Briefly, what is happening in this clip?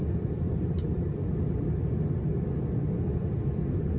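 Steady low roar of engine and airflow noise inside the cabin of an Airbus A320-212 airliner on its descent.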